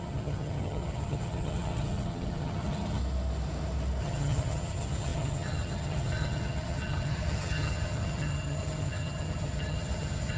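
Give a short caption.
Union Pacific EMD SD70ACe and SD70M diesel-electric locomotives, each with a two-stroke V16 710 engine, passing close with a loud, deep engine rumble.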